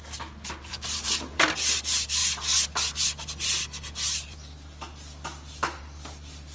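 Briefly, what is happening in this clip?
Hand-sanding a painted wooden box frame: rapid scratchy rubbing strokes back and forth along the wood.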